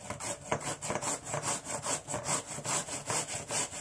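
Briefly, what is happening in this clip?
White radish (daikon) being grated by hand on a grater: rapid, even rasping strokes.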